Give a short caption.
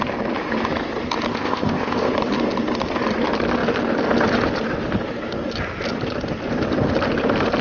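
Mountain bike descending a dirt and gravel downhill trail at speed: a continuous rolling rumble of tyres over the loose surface, with the bike rattling.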